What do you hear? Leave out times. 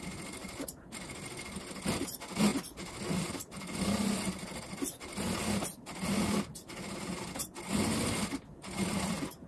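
Industrial sewing machine stitching a piped seam around the curved edge of a fabric bag.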